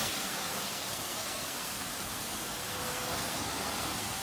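Roundabout fountain's water jets splashing and falling into the basin, a steady rushing hiss.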